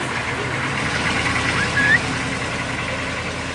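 Engine of a military pickup truck loaded with soldiers running steadily as the truck pulls away down a dirt road.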